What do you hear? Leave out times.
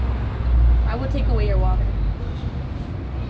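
Street traffic beside the patio.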